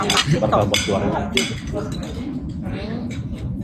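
Spoons and forks clinking and scraping on china plates while eating, with a few sharp clinks in the first two seconds. Voices talk in the background.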